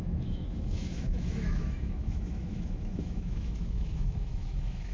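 Steady low rumble of a car driving, heard from inside the cabin: engine and tyre noise, with wind buffeting the microphone.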